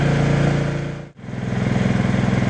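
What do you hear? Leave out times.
An 11 hp Honda single-cylinder engine on a converted Case tractor, running steadily and driving the belt-and-pulley reduction.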